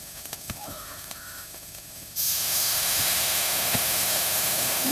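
Vegetables frying in a wok with a few light clicks; about two seconds in, water poured from a metal jug hits the hot oil and sets off a sudden loud hiss of sizzling and steam that keeps going.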